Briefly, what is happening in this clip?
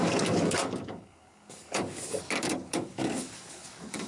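Handling noise on a van's wood-grain door panel: scrapes, clicks and knocks scattered throughout.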